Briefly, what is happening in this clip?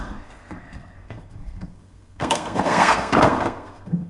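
An apartment door.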